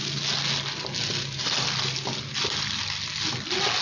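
Shredded chicken and herbs being tossed by a hand in a plastic glove in a stainless steel bowl: rustling and crinkling of the glove and leaves in repeated strokes, over a low steady hum.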